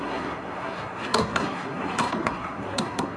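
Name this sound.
ladle stirring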